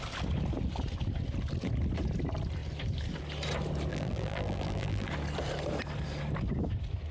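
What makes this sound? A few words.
boat engine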